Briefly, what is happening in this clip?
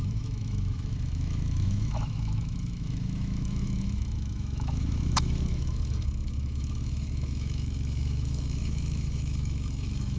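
Two-stroke motorcycle engine running steadily while riding.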